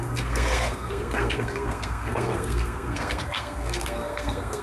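Wet eating sounds of chewing and sucking on adobo chicken feet, with scattered small clicks and smacks.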